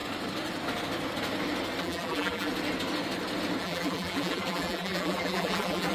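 Arecanut dehusking machine running under load, a steady dense rattling clatter as areca nuts are fed in and their husks are torn off.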